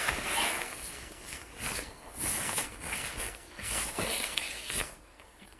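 Footsteps brushing through low forest undergrowth, with irregular rustling of leaves and stems; the rustling dies down for about a second near the end.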